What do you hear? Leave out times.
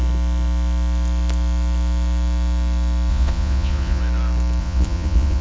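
Steady electrical mains hum with its overtones, unchanging throughout, with a few faint clicks.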